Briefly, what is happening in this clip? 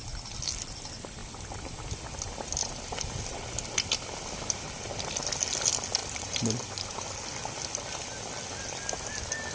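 Samosas deep-frying in hot oil: a steady sizzle and bubbling with many small crackles and pops, growing a little busier as it goes.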